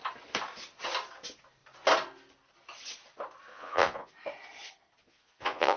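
Stepladder being handled and opened out: a series of sharp clanks and knocks, some with a brief metallic ring, about once or twice a second, with a short lull about five seconds in and a last cluster of knocks near the end.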